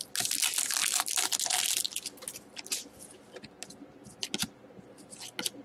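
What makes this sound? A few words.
card pack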